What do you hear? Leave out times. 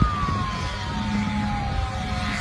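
Emergency vehicle siren wailing. Its pitch climbs quickly, holds briefly.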